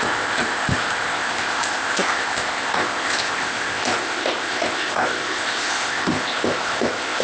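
A foam pool noodle tapping and slapping against a saddled horse: about a dozen short, light taps at irregular intervals.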